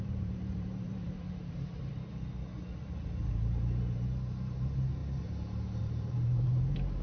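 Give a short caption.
Car engine and road noise heard from inside the cabin while driving.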